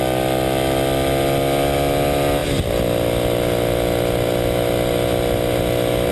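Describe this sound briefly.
Kawasaki KLX250SF's single-cylinder four-stroke engine through a Muzzy exhaust, ridden at speed.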